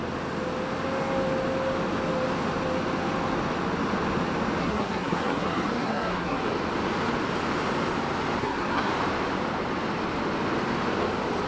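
Steady diesel engine noise of heavy earthmoving machinery, excavators and dump trucks working together.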